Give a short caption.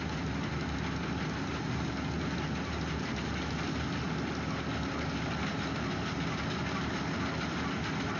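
Braud 504 combine harvester running steadily as it cuts wheat: an even engine note under the dense mechanical noise of its working parts.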